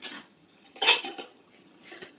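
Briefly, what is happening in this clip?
Small glass jars and lids clinking and knocking as they are picked up and set down on a wooden cupboard shelf: about half a dozen sharp, irregular clinks.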